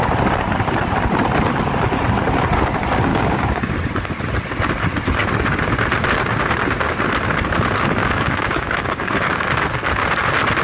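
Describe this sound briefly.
Road and wind noise from inside a moving vehicle, a steady rushing hiss.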